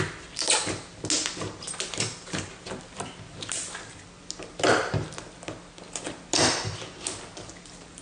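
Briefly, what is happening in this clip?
Clear glue slime with cut melamine-sponge cubes ("jelly cubes") mixed in, squeezed and kneaded by hand.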